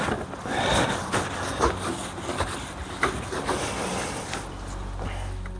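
Cloth wiping and rubbing along a car's painted roof-opening flange, with scattered light knocks and handling clicks, as the bodywork is cleaned down with white spirit before bonding.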